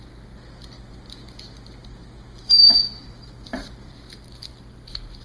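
Dull dollar-store scissors snipping through folded thin paper: a run of small snips and clicks, with one louder, sharper snip about three seconds in.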